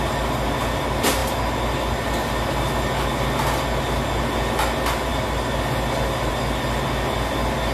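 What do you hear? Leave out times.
A steady low mechanical hum and rumble with a faint, even pulsing, and a few soft clicks scattered through it.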